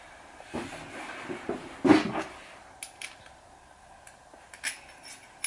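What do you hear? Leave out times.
Workshop handling sounds: hand tools clinking and knocking as they are handled in a tool drawer, with sharp knocks scattered through.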